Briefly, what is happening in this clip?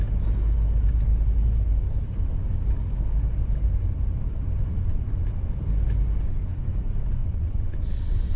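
Road noise inside a moving vehicle: a steady low rumble of engine and tyres.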